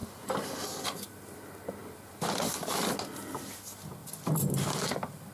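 Short scraping and rustling handling noises from tools being set up at a metal lathe. The two loudest come about two and four seconds in, and no machine is running.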